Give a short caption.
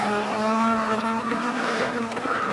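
Eunos Roadster NA6CE's bored-out four-cylinder engine with individual throttle bodies, breathing through a 60 mm Car's C'z plus one muffler, revving hard under full throttle while drifting, heard from the open cockpit. Its pitch climbs, drops back and climbs again several times.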